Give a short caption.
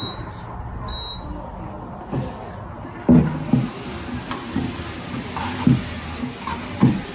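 Urevo U1 walking pad starting up.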